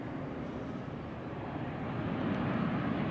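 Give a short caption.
Airliner jet engine noise: an American Eagle CRJ regional jet's rear-mounted GE CF34 turbofans running steadily on final approach and through touchdown.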